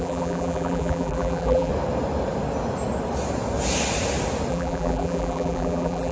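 A stopped Korail Suin-Bundang Line electric train standing on the track, giving a steady low hum and rumble. About three and a half seconds in there is a short hiss lasting about a second.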